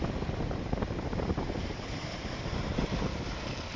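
Sea waves breaking and washing against the boulders of a rock seawall, with strong wind buffeting the microphone in an uneven low rumble.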